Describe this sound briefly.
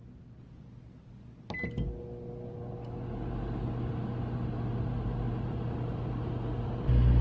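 Built-in microwave oven.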